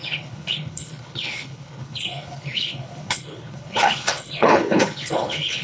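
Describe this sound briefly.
Small birds chirping over and over in short high chirps, with a few sharp knocks and scuffs from handling a crankshaft pulley on a board.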